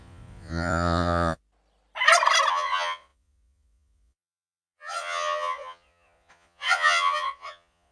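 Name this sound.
turkey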